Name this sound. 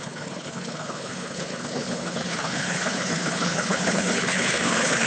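jet ski engine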